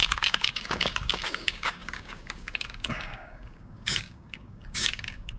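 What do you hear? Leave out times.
An aerosol spray-paint can being shaken.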